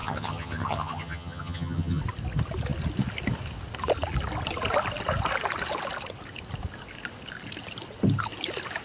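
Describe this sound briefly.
Bent-shaft Sawyer canoe paddle stroking through calm water beside a pack canoe.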